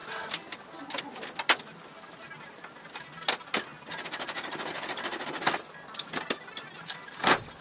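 Hand-work on a sheet-aluminium car body: scattered clicks and taps, a rapid rattling run lasting about a second and a half near the middle that ends in a sharp click, and a loud knock near the end.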